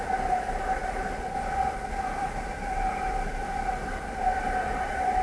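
Passenger train running at speed, heard from inside the carriage: a steady high whine of constant pitch over a low rumble.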